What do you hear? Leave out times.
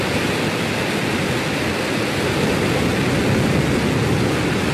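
Rocket engine at liftoff: New Shepard's single BE-3 liquid hydrogen–liquid oxygen engine firing at full thrust as the vehicle clears the pad, a steady rushing roar.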